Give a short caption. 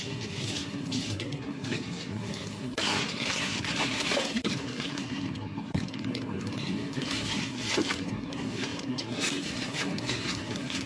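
Aluminium foil crinkling and crackling in short bursts as it is folded and crimped by hand into a boat around a smoked brisket, over a steady rushing background noise.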